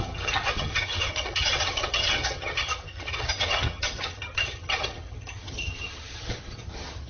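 Dense, irregular metallic clicking and clinking of hand tools and parts being worked in a van's engine bay, thinning out over the last couple of seconds, over a steady low hum.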